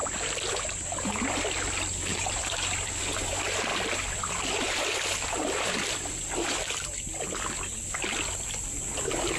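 Footsteps wading through a shallow stream, water sloshing and splashing in irregular surges about once a second, with a sharp knock about three and a half seconds in. A steady high insect drone runs underneath.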